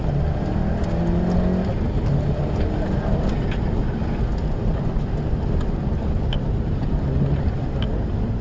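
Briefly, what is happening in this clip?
A rally car's engine heard from inside the cabin, driven hard, with the revs climbing through the gears several times. Heavy road and tyre rumble and a few sharp rattling clicks run under it.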